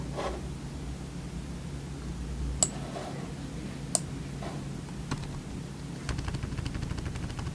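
Two sharp computer clicks a little over a second apart, then a quick, even run of keyboard key taps over the last couple of seconds, over a faint steady hum.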